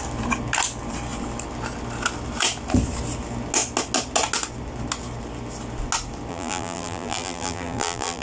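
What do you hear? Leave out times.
Hard plastic clicks and taps from a cupcake-shaped toy makeup compact being handled, opened and closed, its pieces fingered. The sharp clicks come in quick clusters.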